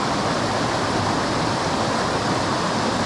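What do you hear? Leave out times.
Fast-flowing stream water rushing over rocks: a steady, unchanging rush.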